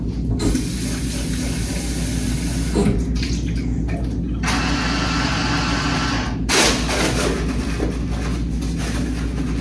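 Water splashing into a stainless steel sink in two spells of about two seconds each, as a urinary graduate is emptied and rinsed. A sharp knock about six and a half seconds in is the loudest sound.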